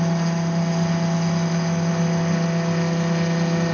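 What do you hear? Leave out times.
CNC router spindle running steadily while its bit carves a groove profile into a wooden door panel: a constant hum with the rasp of the cut over it.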